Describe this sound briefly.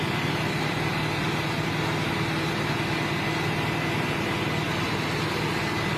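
Steady, loud drone of a heavy truck engine running with a constant low hum, heard from inside the truck's enclosed cargo box.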